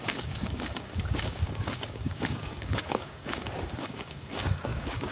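Footsteps of a person walking on a concrete road at a steady pace, about two steps a second. A brief rush of noise comes near the end.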